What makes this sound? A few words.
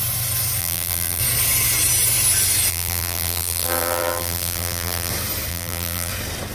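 freight train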